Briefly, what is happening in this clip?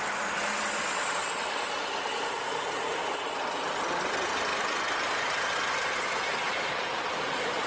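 Diesel tractor engines running as tractors drive past one after another. The sound switches abruptly several times between a deep low rumble and a brighter, hissy engine noise.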